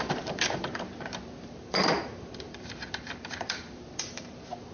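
Light clicks from a socket ratchet and a loose wheel bolt as a push mower's front wheel is being unbolted, with one sharp clank about two seconds in and scattered faint clicks after it.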